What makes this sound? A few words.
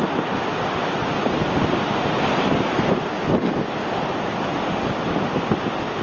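jet engine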